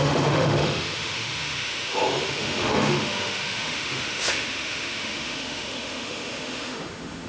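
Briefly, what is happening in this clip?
Steady hiss of room tone.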